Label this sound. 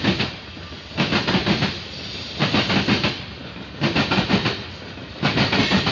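freight train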